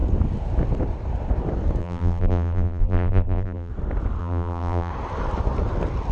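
Wind buffeting the microphone of a camera riding along on a moving bicycle, a steady low rumble. A few sharp clicks come about two to three seconds in, and a higher hiss joins from about four seconds in.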